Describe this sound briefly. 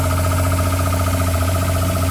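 Mercury 200 hp two-stroke Optimax direct-injection V6 SportJet engine idling steadily just after its first start, with the cowling open. A steady low hum runs with a steady whine above it.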